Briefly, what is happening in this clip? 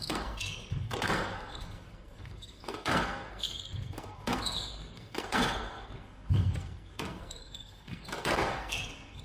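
Squash rally.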